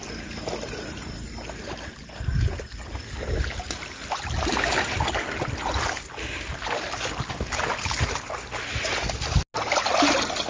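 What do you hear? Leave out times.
Uneven splashing and sloshing of shallow river water as a person wades and works hands and a hand net through it to catch a fish.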